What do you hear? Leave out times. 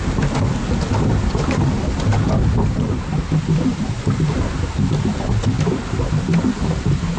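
Swan pedal boat's paddle wheel churning the water as it is pedalled, with many irregular splashes and clicks over a low rumble.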